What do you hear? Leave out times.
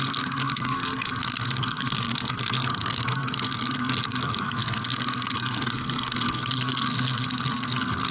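Steady rolling noise of a bicycle ridden over packed snow, picked up by a camera mounted on the bike.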